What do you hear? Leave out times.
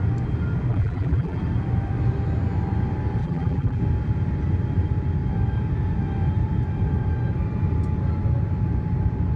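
Steady low rumble of engine and airflow noise heard inside the cabin of a Boeing 787-8 airliner descending on approach with its flaps extended.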